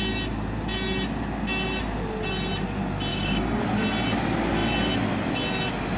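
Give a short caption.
JCB backhoe loader's diesel engine running steadily while it works the gravel.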